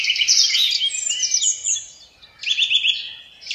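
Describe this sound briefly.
Alexandrine parakeet chattering and chirping close by: rapid, high-pitched strings of notes in long bouts with short pauses between them.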